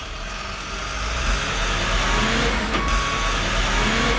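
Tow truck outside, its engine running and getting louder from about a second in, with a reversing alarm beep sounding about three seconds in.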